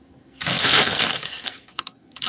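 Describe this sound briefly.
Plastic bag of Froot Loops cereal being handled.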